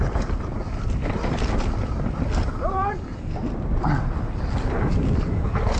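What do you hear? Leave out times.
Mountain bike descending a dirt trail, heard from a camera on the rider: steady wind rush on the microphone, with constant rattles and knocks from the bike over the bumps and tyres on loose dirt.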